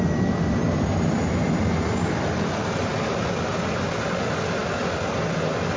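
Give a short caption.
Jet go-kart's turbine jet engine running at full power with its afterburner lit.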